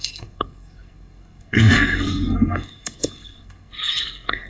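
Computer keyboard keys clicking in scattered strokes while a command is typed. About two seconds in there is a loud breath into the microphone, the loudest sound here.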